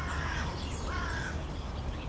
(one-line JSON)
{"title": "Berlin Wall of Sound, birds at Waltersdorfer Chaussee 080909", "latitude": "52.40", "longitude": "13.51", "altitude": "43", "timezone": "Europe/Berlin"}